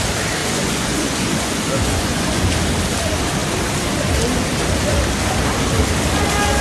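Steady hiss of splashing water on wet stone paving.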